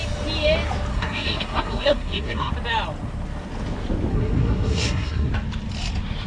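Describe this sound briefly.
A small boat's engine running, with wind buffeting the microphone and a steady low rumble, under talk among the crew.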